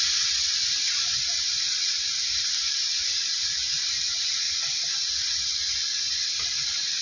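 Onion-tomato masala frying in oil in an iron kadhai, giving a steady, even sizzling hiss.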